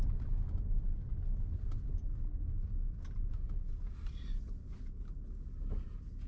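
Chevrolet Corvette C5's V8 engine with the car under way: a steady low rumble that eases off slightly in the last couple of seconds, with a few small clicks and knocks.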